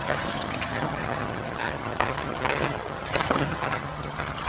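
A few scattered light knocks and clicks as a wooden cupboard door in a small room is opened and someone moves about.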